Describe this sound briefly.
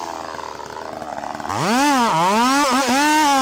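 Large two-stroke chainsaw with a long bar cutting into a giant tree trunk.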